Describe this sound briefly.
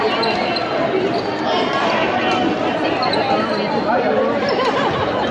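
Many voices chattering in a large, echoing sports hall.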